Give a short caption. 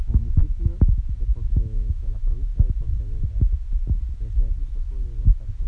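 Wind buffeting the microphone: a constant low rumble broken by frequent short thumps.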